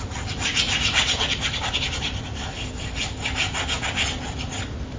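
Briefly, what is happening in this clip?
Cardstock handled and rubbed by hand.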